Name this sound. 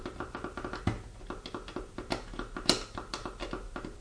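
computer mouse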